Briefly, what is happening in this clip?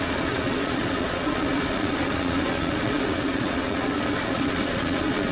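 Hampton Bay BHDH2500AS1 dehumidifier running steadily: its fan and reciprocating compressor make a low hum over an even hiss, with a thin high whine throughout.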